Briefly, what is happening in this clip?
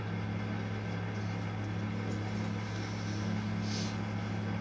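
Steady low electrical hum inside a standing Seibu train car, set 2085F.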